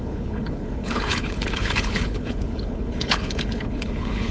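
Eating sounds: small crackly clicks and rustles of chewing and handling the food and plastic fork, clustered between about one and four seconds in, over a steady low hum inside the car cabin.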